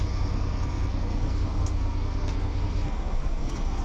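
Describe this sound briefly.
Fishing trawler's engine running steadily with a deep drone, with scattered short clicks and knocks over it.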